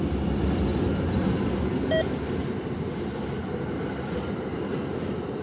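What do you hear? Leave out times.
Amtrak passenger train passing at speed.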